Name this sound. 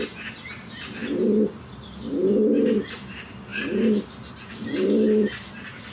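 pigeon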